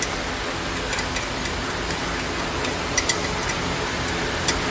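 Steady background hiss with a few faint, sharp ticks scattered through it.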